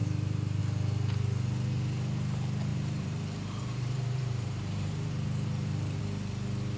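A steady low mechanical hum from a running motor, its pitch wavering slightly about halfway through.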